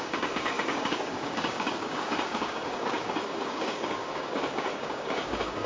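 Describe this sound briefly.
Freight train of container wagons hauled by a JR Freight EF510 electric locomotive passing, with a steady rumble and wheels clacking rhythmically over the rail joints.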